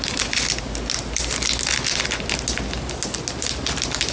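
Small plastic zip bag of diamond-painting drills crinkling and crackling as fingers pinch and work at its top to get it open, a quick irregular run of sharp crackles.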